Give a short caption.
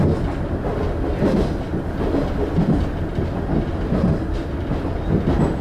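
Running sound of the KiHa 110 series diesel railcar KiHa 110-135 (DMF14HZA engine), heard from inside the car while it travels: a steady low rumble of engine and wheels on the rails. Irregular clacks come as the wheels cross rail joints.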